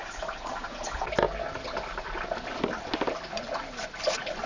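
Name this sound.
rooster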